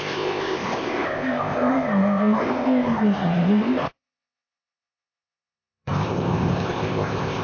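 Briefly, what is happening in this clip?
A 2JZ-swapped Toyota GT86 drift car's straight-six engine revs up and down again and again through a drift run, with tyre squeal.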